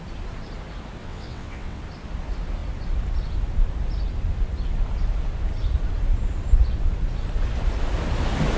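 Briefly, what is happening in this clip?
Seashore ambience on a rocky shore: the wash of surf with wind noise on the microphone.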